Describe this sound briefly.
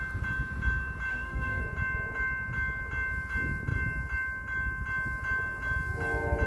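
Freight train of autorack cars rolling through a grade crossing, a low rumble of wheels on rail, with the crossing bell ringing steadily throughout.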